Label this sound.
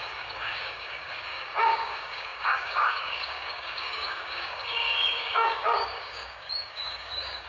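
dog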